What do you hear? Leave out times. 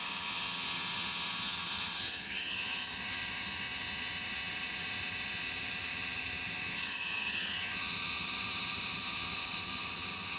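Custom-built tattoo machine buzzing steadily as it runs needles into skin, its level shifting a little as it works.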